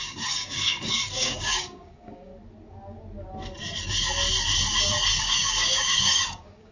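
Steel plane iron rubbed freehand on a 300-grit diamond sharpening plate. It makes about four quick rasping strokes, then a pause, then one long continuous scrape of about three seconds. The bevel is being ground to raise a burr across the cutting edge.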